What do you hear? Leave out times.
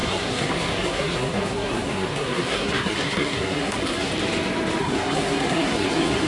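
Steady running noise of a moving passenger train heard from inside the coach: a low rumble of wheels on track, with faint clicks and thin squealing tones.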